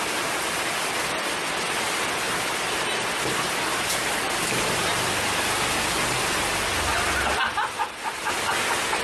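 Steady rain falling, an even hiss. About seven and a half seconds in, a short, broken sound rises above it.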